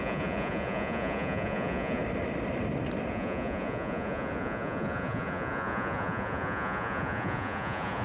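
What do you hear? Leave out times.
Train rumbling across a river bridge.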